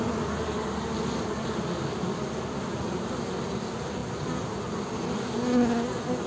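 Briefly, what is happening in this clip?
Honeybees buzzing at a hive entrance: a steady hum of many bees coming and going.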